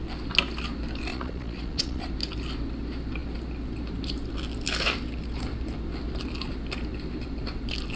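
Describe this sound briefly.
Close-miked chewing of crunchy batter-fried shrimp tempura: crisp bites and crunches that come and go.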